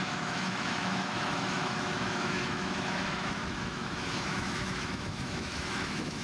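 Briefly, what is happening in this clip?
A John Deere tractor with a silage trailer running past, fairly quiet.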